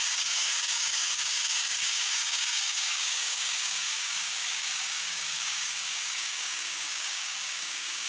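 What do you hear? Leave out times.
Model train running past on the track.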